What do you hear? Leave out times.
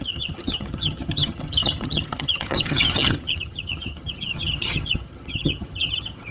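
A brood of Wyandotte chicks peeping without pause, many short high cheeps overlapping.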